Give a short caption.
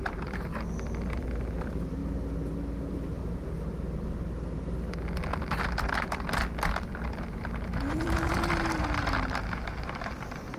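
Wheels rolling over rough asphalt and concrete.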